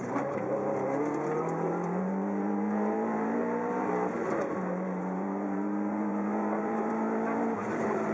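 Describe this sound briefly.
Subaru Impreza GC8's turbocharged flat-four engine heard from inside the rally car's cabin, accelerating hard.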